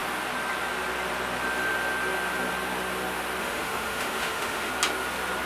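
A steady mechanical hum with a thin, steady high whine running over it. A few light clicks and knocks come about three and a half to four and a half seconds in.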